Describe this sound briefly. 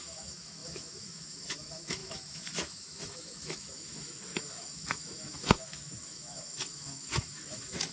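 A hoe chopping into dry, clod-filled soil in sharp strikes at irregular intervals, over a steady high buzz of insects.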